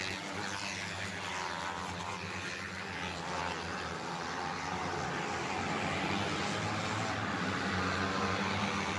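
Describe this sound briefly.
A pack of small winged dirt-track race cars running laps, their high-revving engines rising and falling in pitch as they go past.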